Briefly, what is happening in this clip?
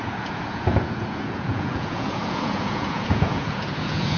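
Steady road traffic noise.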